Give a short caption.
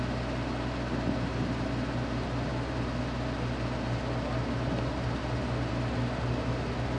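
A steady low mechanical hum with indistinct voices in the background.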